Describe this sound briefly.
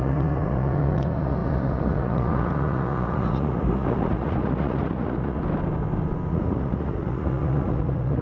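Snowmobile engine running steadily under way, its note dipping and rising a little with the throttle.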